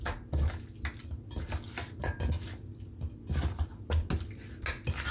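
Hands working raw pork chops coated in mustard and seasoning in a stainless steel bowl: irregular wet squelches and slaps of meat against the metal.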